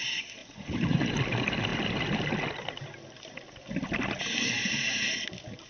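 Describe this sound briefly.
Scuba diver breathing through a regulator underwater: a hissing inhale.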